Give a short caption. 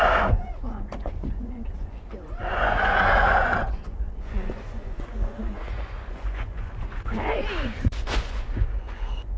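Two long, breathy exhalations like sighs.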